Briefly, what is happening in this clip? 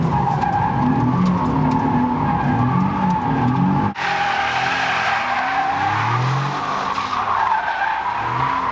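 Nissan 370Z drifting: its tyres squeal continuously in a steady high tone while its 3.7-litre V6 engine revs rise and fall underneath as the wheels spin.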